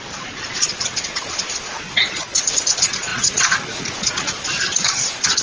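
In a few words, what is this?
keyboard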